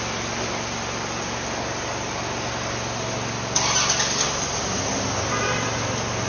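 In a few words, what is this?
street traffic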